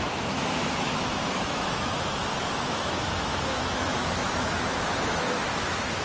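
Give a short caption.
Ocean surf breaking on a sandy beach.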